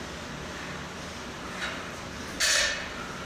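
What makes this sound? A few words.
barbell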